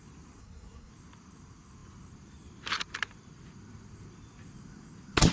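Suppressed Savage 110 Ultralite rifle in 280 Ackley Improved firing one shot near the end: a sharp report followed by an echo rolling away. A few short clicks come about two and a half seconds in, over a steady faint buzz of insects.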